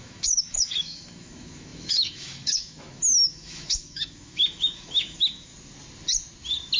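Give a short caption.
Male sunbird (kolibri ninja) singing in a rapid string of sharp, high chirps and quick trilled phrases.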